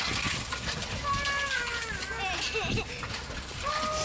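People's voices calling out, with a few sharp knocks.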